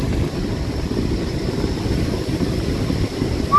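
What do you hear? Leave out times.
Vehicle moving along a rural road, a steady low rumble of engine, tyres and wind.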